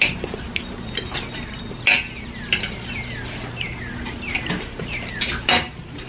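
Metal forks and knives scraping and clinking on plates, with a few sharp clinks, the loudest about five and a half seconds in. A bird chirps faintly in a run of short falling notes in the middle.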